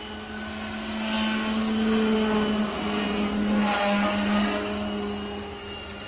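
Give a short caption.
Electric RC aerobatic model plane in flight.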